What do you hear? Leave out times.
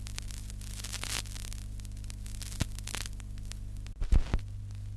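Static hiss over a steady low hum, with scattered clicks.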